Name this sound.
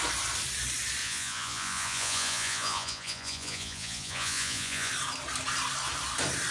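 water sprayer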